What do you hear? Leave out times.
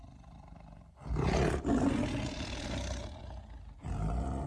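Tiger roaring and growling: four loud roars spread through the stretch, with rough, low growls between them.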